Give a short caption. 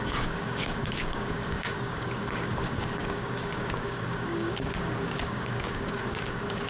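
Siberian husky puppy gnawing a chew bone: irregular sharp clicks and crunches of teeth on the bone, over a steady low hum.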